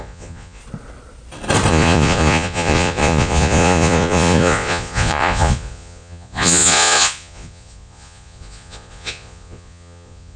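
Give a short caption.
Drywall jab saw sawing through sheetrock in quick back-and-forth strokes, in several spells with short pauses between them.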